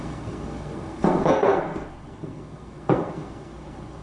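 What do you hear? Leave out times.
Hands working raw chicken cutlets into breadcrumbs in a glass baking dish, with groups of knocks and clinks against the glass.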